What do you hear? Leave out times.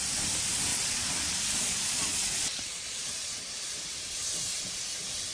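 USATC S160 steam locomotive hissing loudly as steam escapes.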